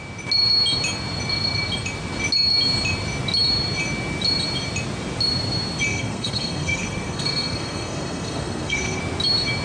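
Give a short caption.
Wind chimes ringing in irregular, overlapping strikes of a few high notes.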